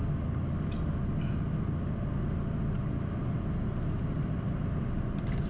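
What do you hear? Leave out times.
Truck engine heard from inside the cab.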